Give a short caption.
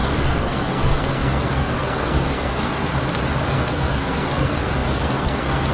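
Fried rice sizzling in a wok over a gas wok burner, with a steady low rushing underneath.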